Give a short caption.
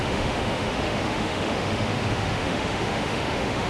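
Steady rushing of flowing river water, an even, unbroken hiss.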